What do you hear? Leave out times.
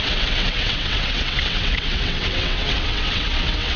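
White grapes and their juice pouring from a tipped bin into a hopper: a steady rushing, splashing pour over a low engine rumble.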